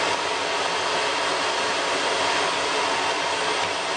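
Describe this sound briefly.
Makita 2107F portable bandsaw with its stock 18-tooth-per-inch blade cutting through a thin workpiece with a steady high-pitched whine.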